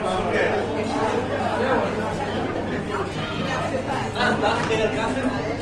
Binyamin mi-Tudela St, Acre, Israel - Falefel shop in Acre
Falefel shop in Acre